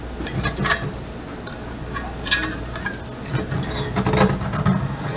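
Light clicks and taps of a metal pie server against a cast iron skillet as a cornbread is cut and worked loose, a handful of scattered knocks with no steady sound between them.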